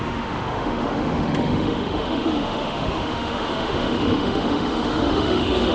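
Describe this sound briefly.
Continuous rumbling wind and road noise from riding an electric unicycle.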